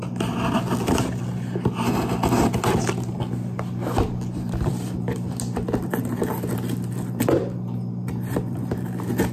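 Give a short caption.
Scissors scraping and cutting at packing tape on a cardboard shipping box, with the box being handled and set down on a table: irregular scrapes and sharp knocks.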